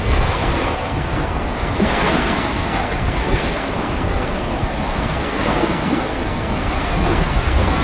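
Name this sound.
sea waves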